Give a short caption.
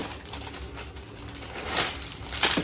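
Plastic ice-pop wrappers rustling and crinkling as they are handled.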